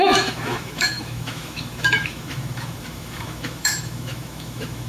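Chopsticks tapping and clicking against a plate, a few light taps spread a second or more apart. A brief voice-like sound comes just after the start.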